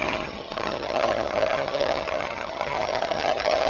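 Battery-powered toy train running on plastic track: a steady small-motor whir with light clicking and rattling from the wheels and wagons.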